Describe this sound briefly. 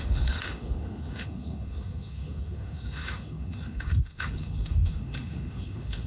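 Scattered light clicks and taps of a plastic disposable lighter being batted about on a stone-tile floor by kittens, with a few soft low thumps.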